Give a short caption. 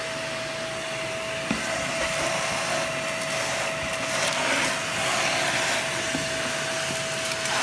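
Corded stick vacuum running with a steady high motor whine.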